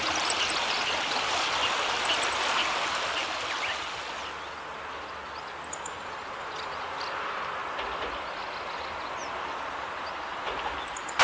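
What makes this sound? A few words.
stream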